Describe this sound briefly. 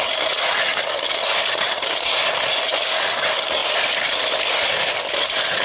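Pond snails being rubbed and churned by hand with salt in a stainless steel bowl: a continuous, loud grinding rattle of shells clattering against each other and the metal, as the salt scours dirt off the shells.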